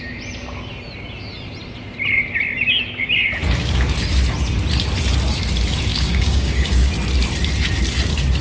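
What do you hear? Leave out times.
Birds chirping in a repeated pattern.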